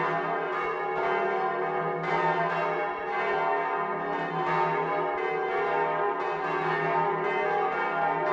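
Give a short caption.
Swinging bronze church bells ringing together in the belfry, heard close up: a continuous, dense peal of overlapping strikes with many tones sounding at once.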